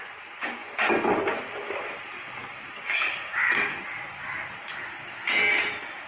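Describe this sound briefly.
Chicken pieces frying in hot oil in a steel pot, with a steady sizzle, while a slotted steel ladle scrapes and clinks against the pot and a wire-mesh strainer several times.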